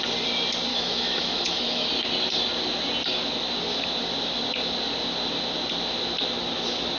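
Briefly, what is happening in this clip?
Scattered faint clicks and taps of small plastic pet figurines being handled, knocking against each other and the wooden surface, over a steady background hiss with a faint high whine.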